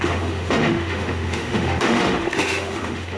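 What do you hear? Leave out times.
JCB backhoe loader's diesel engine running steadily while its bucket breaks off a concrete slab.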